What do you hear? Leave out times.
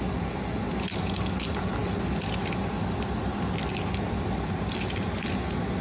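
Light clicks and rubbing of a small Bandai TECS toy engine being turned over in the hands, over a steady low hum.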